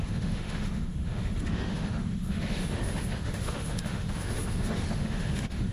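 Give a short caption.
Downhill mountain bike ridden fast down a dirt and leaf-litter trail, heard from a chest-mounted camera. Heavy wind rumble buffets the microphone, over tyres rolling on the dirt and leaves and the bike rattling over bumps.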